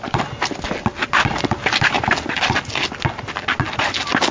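A basketball dribbled on a hard outdoor court, a sharp thud about every half second, with shoes scuffing on the surface between bounces.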